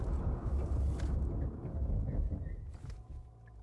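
Low road and tyre rumble inside the cabin of a 2022 Genesis G80 Sport braking hard from about 100 km/h. It dies away over the last second as the car comes to a stop.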